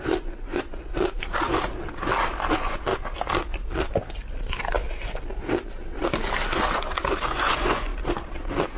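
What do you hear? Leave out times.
Close-miked chewing of soft shaved ice dusted with matcha powder.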